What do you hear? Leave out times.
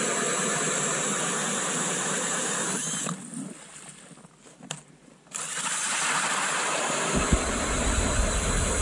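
DeWalt 20V XR brushless cordless drill spinning an Eskimo 8-inch auger through lake ice.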